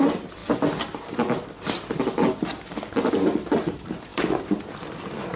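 Rustling, scraping and light knocks as saddle straps, webbing and fittings are handled and worked into place, with one sharp click about four and a half seconds in.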